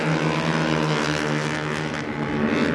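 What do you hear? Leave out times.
Racing motorcycle engines running hard at high revs on track, several times rising and falling in pitch as bikes accelerate and pass.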